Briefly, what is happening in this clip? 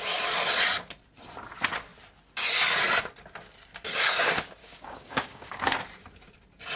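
Sheet of paper being sliced by the Niolox-steel blade of a Lionsteel M3 UL knife: about half a dozen separate hissing cuts with short pauses between them. It is a paper-slicing sharpness test of the factory edge, which is called laser sharp.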